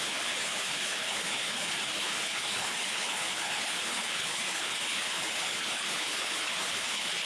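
Aquarium filter running, water splashing into the tank in a steady, even hiss.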